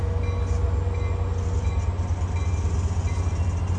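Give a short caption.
NJ Transit commuter train rolling slowly out of the station: a steady low rumble.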